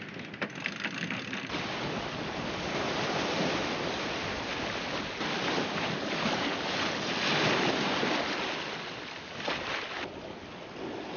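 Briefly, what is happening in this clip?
Sea water rushing and splashing along the hull of a sailboat under sail, with wind buffeting the microphone.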